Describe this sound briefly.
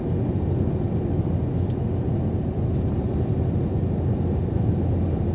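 Steady engine and tyre rumble heard inside the cab of a Scania R500 truck cruising at motorway speed.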